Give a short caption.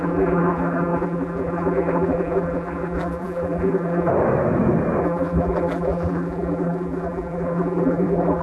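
Airbus A340-300 four-engine jet airliner on the runway.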